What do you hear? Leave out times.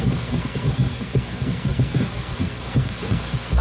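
Low, muffled voices murmuring in the room over a steady electrical hum.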